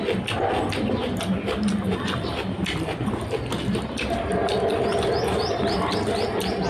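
Close-up wet eating sounds: fingers mixing and squishing rice in curry gravy, with sharp sticky clicks and smacks. From about halfway in, a bird chirps in a quick run of short rising notes.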